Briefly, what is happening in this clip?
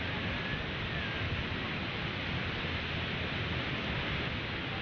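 Sea surf breaking on the beach, a steady rushing hiss, mixed with gusty wind buffeting the phone's microphone.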